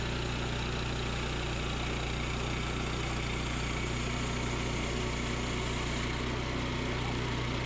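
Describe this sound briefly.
Portable bandsaw sawmill's gas engine running quietly.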